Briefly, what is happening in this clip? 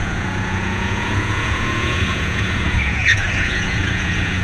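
Go-kart heard from onboard while lapping a track. The motor's pitch rises along the straights and falls into the corners.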